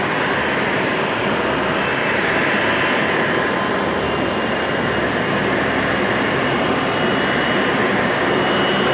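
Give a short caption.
Boeing 777-200's twin turbofan jet engines running at low taxi thrust: a steady loud rush with a constant high whine.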